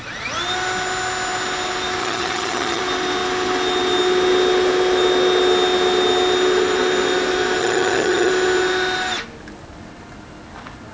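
Power drill spinning up, running at a steady pitch for about nine seconds, then stopping abruptly.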